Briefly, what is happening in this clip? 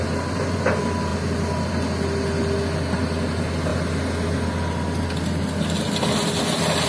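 Diesel engine of a Hitachi hydraulic excavator running steadily under load as it digs and loads river sand into a dump truck, with the truck's engine idling alongside.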